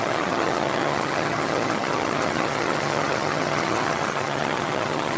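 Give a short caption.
Three-rail toy train, a steam locomotive pulling freight cars, running along its metal track, set against the steady din of a busy exhibition hall.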